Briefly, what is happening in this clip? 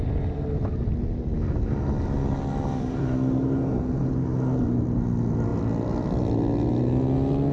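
Thundervolt NK-E electric pit bike ridden at speed, heard onboard: its electric motor and drivetrain whine, rising and falling in pitch as the bike accelerates and slows through corners, over a steady rush of wind and tyre noise.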